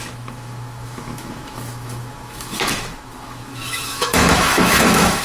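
A metal bundt pan handled on a tray: a light tap about two and a half seconds in, then a louder clattering scrape, under a second long, as the pan is worked off the turned-out cake about four seconds in.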